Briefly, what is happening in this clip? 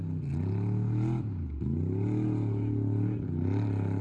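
Chevy OBS pickup's engine revving hard again and again as the truck churns through mud and water.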